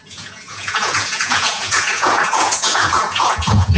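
Audience applauding, the clapping building up over the first second and holding on, with a few low thumps near the end.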